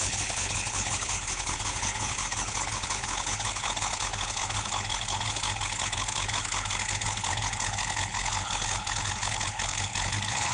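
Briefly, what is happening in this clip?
1966 Ford Mustang GT K-code's 289 cubic-inch Hi-Po V8 idling steadily.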